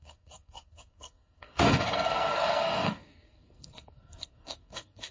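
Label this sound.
ball bearing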